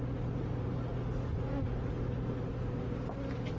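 Honeybee colony buzzing steadily from an opened hive that is being smoked. The bees are unsettled, described as not seeming happy. A single short click sounds about three seconds in.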